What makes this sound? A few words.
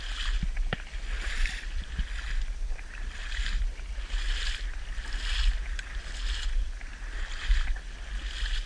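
water splashing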